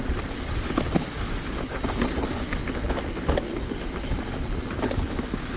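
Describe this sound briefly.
Mountain bike ridden along a forest trail: continuous rolling rumble from the tyres and frame, with frequent rattling knocks as it goes over the rough ground.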